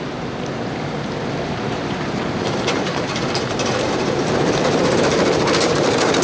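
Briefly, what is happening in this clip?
City buses passing close on a wet, slushy street.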